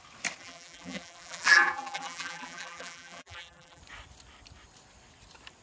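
A single short, loud animal call about one and a half seconds in, sudden at the start and fading within half a second.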